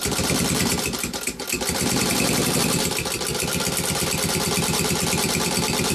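Singer 201K sewing machine stitching through thick leather, starting up about a third of half a second in and running at a steady, rapid stitching rhythm. It is a test run under heavy load after the upper tension spring was replaced.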